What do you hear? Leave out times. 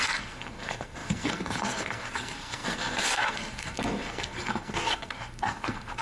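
Small cardboard box being opened by hand: its flaps rub and scrape as the tucked lid is worked free.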